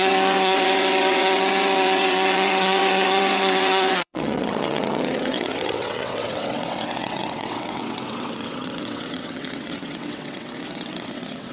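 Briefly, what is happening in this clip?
Small two-stroke engine of a gas lawn edger running steadily at high speed as it cuts the edge.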